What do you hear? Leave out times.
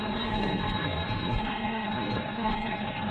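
Onboard sound of a Beta 1400 radio-controlled model plane in flight: its electric motor and propeller whine steadily over a rush of wind noise.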